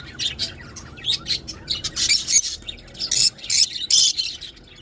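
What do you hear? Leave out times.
Peach-faced lovebirds chattering.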